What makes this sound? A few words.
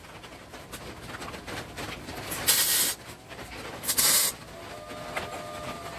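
welder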